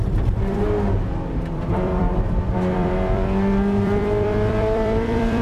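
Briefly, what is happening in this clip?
Spec Miata race car's four-cylinder engine heard from inside the cockpit under racing load.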